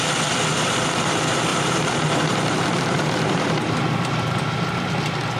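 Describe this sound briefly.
Atlas metal lathe facing a cast iron workpiece with a carbide insert.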